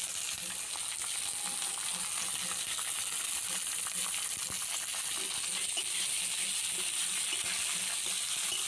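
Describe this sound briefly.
Chopped vegetables (carrot, peas, cabbage, tomato) sizzling in hot oil in a kadai, with a flat metal spatula scraping and clicking against the pan as they are stirred.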